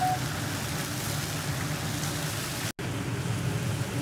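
Chickpea broth for pilaf simmering in a large kazan over a fire: a steady bubbling hiss. It cuts out for an instant about two and a half seconds in.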